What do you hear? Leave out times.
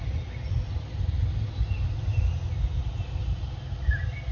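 Low, uneven rumble on the microphone, with a few faint, short high chirps scattered through it.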